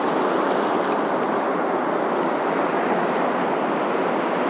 Evening sea waves recorded from the beach